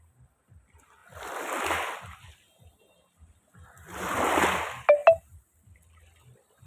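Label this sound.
waves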